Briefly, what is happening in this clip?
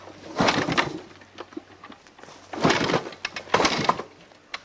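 An old dirt bike being kick-started: three hard kicks, each a short burst of mechanical clatter, the engine not catching.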